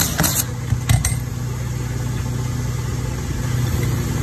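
Pneumatic coil roofing nailer driving nails into asphalt shingles: three quick shots in the first half second and two more about a second in. A steady low motor hum runs underneath.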